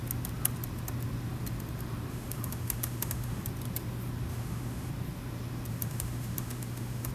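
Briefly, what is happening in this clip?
Typing on a laptop keyboard: quick key clicks in several bursts with short pauses between, over a steady low hum.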